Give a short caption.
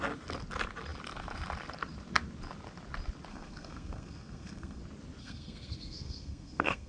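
Water poured from a small camping pot into a pouch held in the hand, a soft trickle coming and going, with faint crinkling of the pouch and scattered light clicks.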